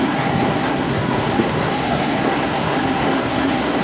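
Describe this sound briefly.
Boeing 737-500's twin CFM56-3 turbofan jet engines running at taxi power.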